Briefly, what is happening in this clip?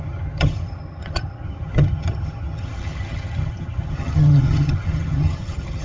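A car engine idling, heard from inside the cabin as a steady low rumble.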